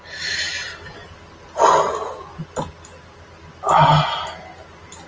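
A man's breathing: a breath in the first second, then two heavy sighs about two seconds apart. A few short, sharp computer mouse clicks come in between.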